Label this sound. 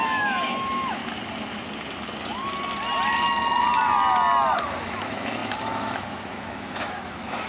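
race car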